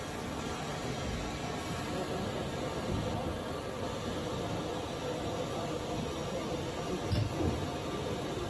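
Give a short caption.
S&D 7F 2-8-0 steam locomotive 53808 hissing steadily with steam at the platform, with a few sharp knocks.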